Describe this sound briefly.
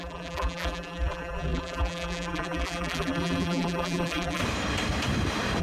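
Watarase Keikoku Railway Torokko Wasshi diesel railcar pulling slowly past, its wheels clicking over the rail joints.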